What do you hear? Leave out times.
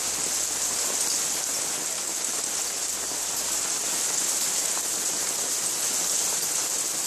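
Cloudburst: heavy rain pouring down onto paving, a steady dense hiss.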